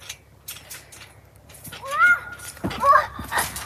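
A small child's short, high-pitched vocal sounds, twice: a rising-and-falling squeal about two seconds in, and another about a second later. A low thump from the trampoline comes with the second. The first two seconds are nearly silent.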